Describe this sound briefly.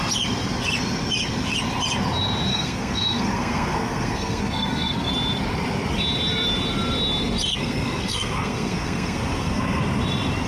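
Birds chirping and whistling in short high calls over a steady low hum of distant town traffic.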